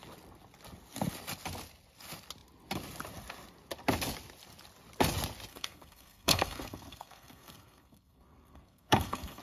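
Busse Battle Mistress, a heavy quarter-inch-thick, 10-inch fixed-blade knife, snap-cutting thin birch branches: about seven sharp cracks of the blade chopping through the wood, roughly a second apart, with a longer pause before the last one.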